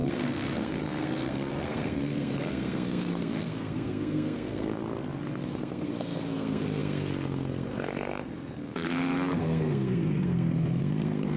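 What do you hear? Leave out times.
Supermoto race motorcycles racing, their engines revving up and falling back over and over as they accelerate and brake, with more than one engine heard at a time. The sound breaks off and changes abruptly a few times.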